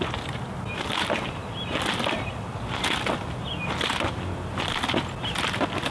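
Nunchaku swung in repeated practice drills: a sharp swish-and-slap about once a second, sometimes doubled, as the sticks whip round and are caught.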